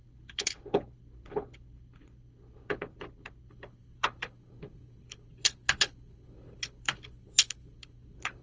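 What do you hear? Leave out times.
Irregular small clicks and taps of a precision Torx T5 screwdriver working the screws out of a Lenovo Yoga 2 Pro's aluminium bottom panel, over a faint steady low hum.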